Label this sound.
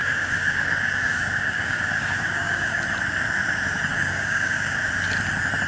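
insects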